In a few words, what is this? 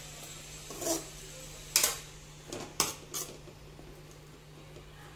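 spoon on pan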